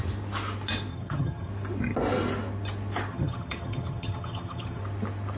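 A few faint clicks and taps of a glass mixing bowl and silicone spatula as thick cake batter is poured and scraped into a glass baking dish, then only a steady low hum.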